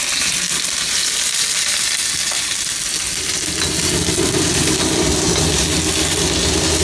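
Chopped onions sizzling in hot oil in a carbon-steel wok, stirred with a metal spoon that ticks and scrapes against the pan. This is the sauté (gisa) that starts a munggo stew.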